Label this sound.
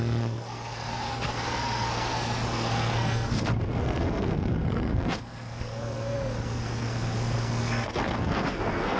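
airplane engine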